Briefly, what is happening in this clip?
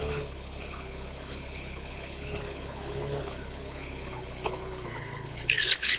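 All-wheel-drive off-road motorcycle engine running at low speed, its revs rising and falling as it pulls through boggy ground.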